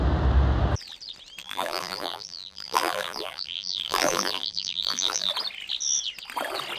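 Street traffic noise that cuts off about a second in, then many birds chirping and twittering over soft swishes of water.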